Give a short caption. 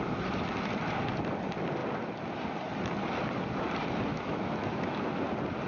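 Kubota rice combine harvester running as it works the field, with wind on the microphone.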